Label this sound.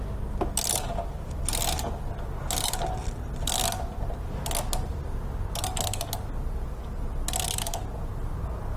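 ratchet wrench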